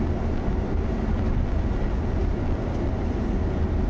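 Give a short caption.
Scania natural-gas (CNG) engine and driveline of an 18-metre articulated city bus under way, heard from inside the passenger cabin. A steady, loud low rumble whose engine tones shift up and down in pitch as the bus drives.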